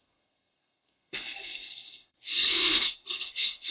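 A man breathing heavily: one long breath, a louder one after it, then a few short, quick breaths near the end.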